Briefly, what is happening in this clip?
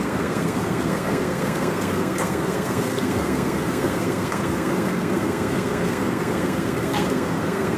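Fried rice being stir-fried in a wok over a gas wok burner: the burner's steady rush with sizzling under it, and the metal ladle clicking against the wok now and then.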